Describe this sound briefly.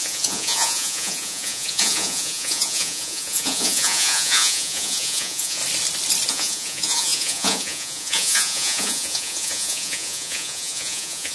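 Taro root pieces frying in oil in a kadai, sizzling steadily while a metal spatula stirs and scrapes them, with irregular knocks and scrapes of the spatula against the pan.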